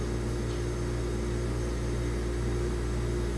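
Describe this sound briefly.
Electric hair clipper with a 1.5 guard running with a steady hum as it is passed through short hair on the back of the head.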